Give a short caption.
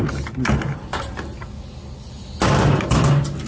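Senco FramePro 701XP framing nailer being loaded and handled.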